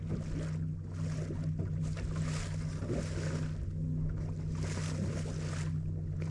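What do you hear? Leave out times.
Water rushing and splashing at the bow of a Melonseed sailing skiff as it drives through choppy water under sail, with wind buffeting the microphone in gusts.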